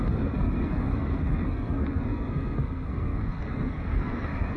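Motorcycle riding along a street: wind noise over the bike-mounted microphone mixed with the engine and tyre noise, steady throughout.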